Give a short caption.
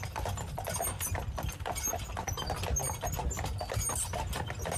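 A pair of carriage horses walking on a paved trail, their hooves clip-clopping in a steady, continuous run of overlapping strikes.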